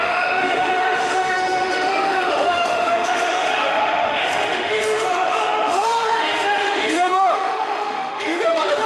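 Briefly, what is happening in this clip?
Several people talking and calling out at once in a reverberant gym hall, with a few short knocks among the voices.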